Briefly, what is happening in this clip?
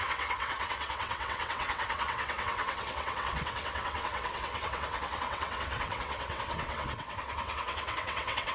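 Ride-on miniature Hudson and Northern locomotives hauling a freight train past on the track.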